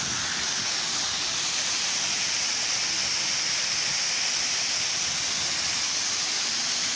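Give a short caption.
Small waterfall: shallow water spilling in several streams over a low rock ledge and splashing into a pool below, a steady rushing sound.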